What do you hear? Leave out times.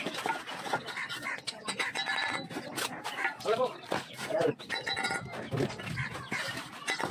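Bricklaying: a steel trowel clinking and tapping against bricks as they are bedded into mortar, many short sharp clinks, with voices in between.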